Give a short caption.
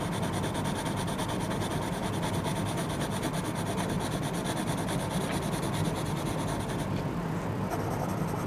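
Yellow coloured pencil rubbing on drawing-pad paper in gentle colouring strokes, over the steady hum of an electric fan.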